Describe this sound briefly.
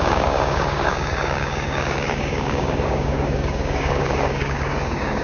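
Light helicopter flying.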